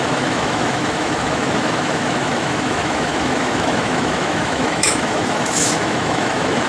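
Steady even hiss of kitchen background noise, with a sharp click about five seconds in and a short scrape just after.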